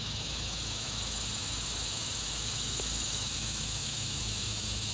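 Steady outdoor background noise: an even high hiss with a low hum beneath it, and a few faint small clicks.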